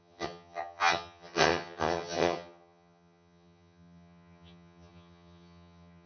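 A spoon knocking and clicking against a glass mixing bowl, about six sharp strikes in quick succession over two seconds, as spice is added to the bowl.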